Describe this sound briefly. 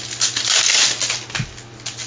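Foil trading-card pack wrappers (Optic basketball packs) crinkling and tearing as they are ripped open.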